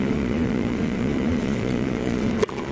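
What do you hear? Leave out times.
Grass-court tennis rally: sharp racket-on-ball strikes.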